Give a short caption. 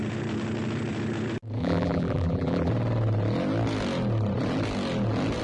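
Motorcycle engines running through aftermarket BSS stainless slip-on exhausts tuned for the 'helicopter' sound, three bikes one after another with abrupt cuts between them: the first revving up and down.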